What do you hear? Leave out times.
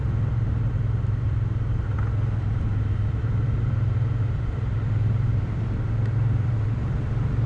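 Motorcycle engine running at a steady cruising speed: an even, low drone whose pitch barely changes.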